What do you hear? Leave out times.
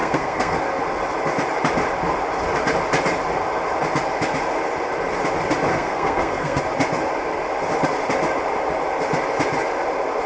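A train running across a steel truss bridge, heard from inside the carriage: a steady, loud rumble with wheels clattering over the rails in quick, irregular clicks throughout.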